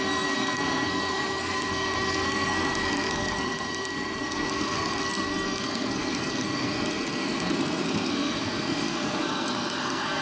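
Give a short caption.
Looftlighter electric charcoal lighter running: its fan blows a steady rush of superheated air into lump charcoal to light it, with a thin steady whine over the air noise.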